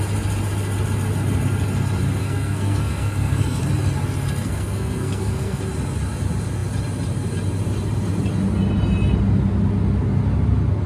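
Metal lathe running steadily with an alloy wheel spinning in it, a low motor hum under the hiss of sandpaper held against the turning rim lip. Near the end it gives way to quick back-and-forth strokes of sandpaper rubbed by hand on the rim.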